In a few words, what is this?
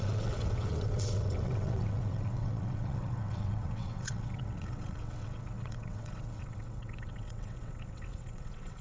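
fishing cast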